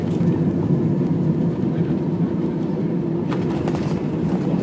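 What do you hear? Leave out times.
Steady low rumble in the cabin of an Airbus A320 taxiing on the ground after landing, with a few faint ticks or knocks over it.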